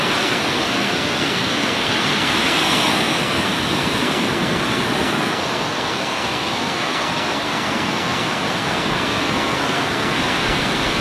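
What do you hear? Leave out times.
Ocean surf breaking and washing up over a pebble beach in a steady, swelling rush of water, with wind buffeting the microphone now and then in the later part.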